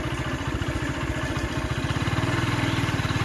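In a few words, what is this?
vehicle engine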